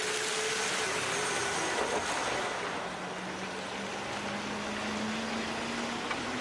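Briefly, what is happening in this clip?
Volvo FE Hybrid refuse truck driving past over steady tyre and road noise.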